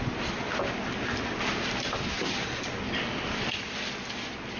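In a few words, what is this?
paper napkin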